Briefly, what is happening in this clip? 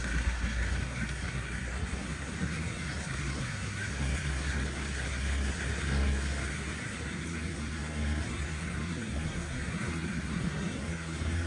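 Air-powered underground mine train running through a rock tunnel: a steady low rumble under a constant wash of noise.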